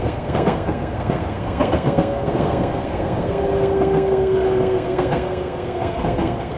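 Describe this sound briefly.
Hankyu Kyoto Line electric train running: steady rumble of the wheels on the rails with clickety-clack rail-joint clicks.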